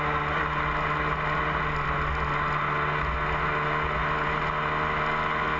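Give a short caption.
Motorcycle engine running steadily at highway speed, heard close from a camera on the bike, with constant wind rumble.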